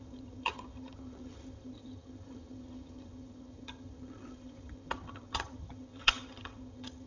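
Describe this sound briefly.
Scattered sharp clicks and metallic ticks from the Threadripper Torx torque screwdriver pressing and turning on a Foxconn TR4 socket's retention screws, pushed down hard to make a stiff screw catch. A faint steady hum runs underneath.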